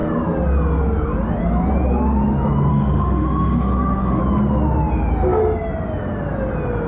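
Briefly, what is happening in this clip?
An emergency-vehicle siren wailing over a low engine rumble.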